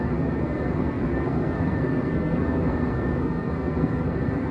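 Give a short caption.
Airbus A321-200's jet engines heard inside the cabin during the climb: a steady rush of engine and air noise with a constant high whine.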